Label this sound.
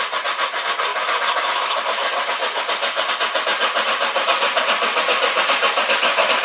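steam train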